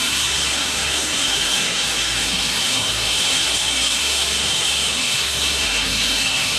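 Handheld electric polisher running steadily with a high whine as its pad buffs a boat's gelcoat hull in preparation for ceramic coating.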